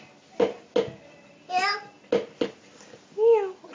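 A toddler's wordless vocal sounds, with two pairs of sharp knocks, the loudest sounds, about half a second and two and a half seconds in.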